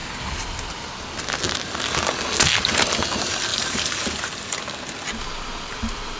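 A balloon bursting under a car tyre on asphalt: one sharp pop about two and a half seconds in, with faint crackling and light ticks around it.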